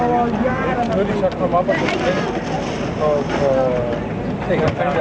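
People talking among themselves over steady wind noise on the microphone.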